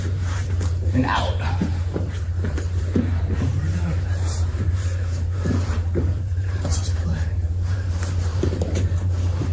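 Soft scuffs, shifting and breaths of two grapplers moving over foam mats, with a brief rising squeak about a second in. A steady low hum runs underneath.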